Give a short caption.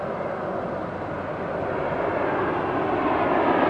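A V-22 Osprey tiltrotor on approach to land, its rotors and turboshaft engines growing steadily louder as it comes closer.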